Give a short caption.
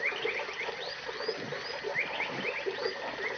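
Water sloshing, dripping and splashing as clothes are scrubbed and wrung out by hand in a plastic basin, with water spilling onto wooden boards.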